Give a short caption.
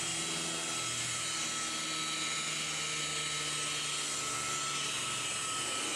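DeWalt rotary polisher with a foam pad running at low speed, buffing spider-web surface scratches out of a car's painted hood.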